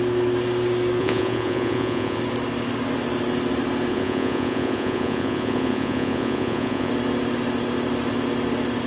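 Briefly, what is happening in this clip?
Broan ceiling exhaust fan running: a steady motor hum with a low tone and a higher tone over the rush of moving air.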